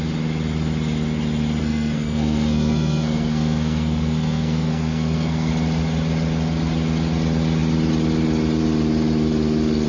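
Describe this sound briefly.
Truck engine running steadily under way, heard from inside the cab, with a low rumble.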